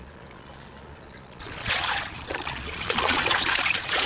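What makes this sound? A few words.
water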